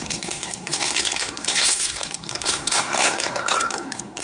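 The foil wrapper of a Yu-Gi-Oh! booster pack crinkling as it is torn open by hand, in quick crackly rustles.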